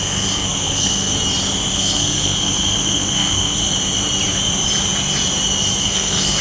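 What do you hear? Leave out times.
Steady chorus of insects: an unbroken high-pitched buzzing with runs of short, rapid chirps over it.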